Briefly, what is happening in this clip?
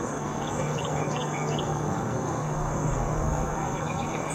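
Insect chorus of crickets and katydids: a steady high-pitched drone with repeated rhythmic chirping trills over it, and a low hum underneath at times.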